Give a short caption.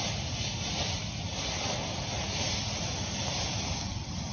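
Wind buffeting the microphone.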